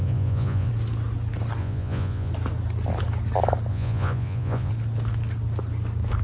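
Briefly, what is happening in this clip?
Footsteps walking on a soft dirt and leaf-covered path, many small irregular steps. A steady low hum runs underneath.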